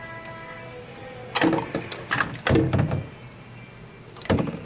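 Plastic Titanic model knocking and splashing in a water-filled stainless steel sink as it breaks in two: a run of clatters about one and a half seconds in, and another knock near the end.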